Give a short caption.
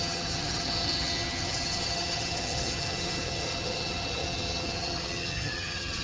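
CNC lathe cutting under flood coolant: a steady hiss of coolant spray with the whine of the spindle drive running.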